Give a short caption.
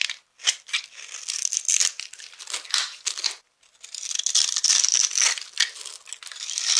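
Knife blade scraping across bars of dry soap, shaving off flakes and powder: a series of crisp scraping strokes with short pauses between, and small crackles as bits of soap break away.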